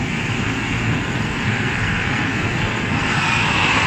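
A car driving by on the road: steady tyre and road noise that grows louder near the end as the car approaches.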